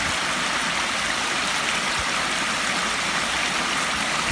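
Shallow river water flowing over a paved ford and spilling down its low weir edge: a steady rushing of water.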